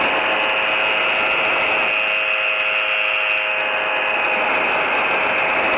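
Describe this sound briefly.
Motorised hang glider's engine running steadily in flight, a constant drone under the rush of wind on the microphone.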